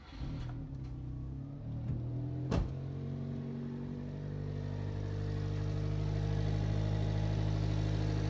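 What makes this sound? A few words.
truck engine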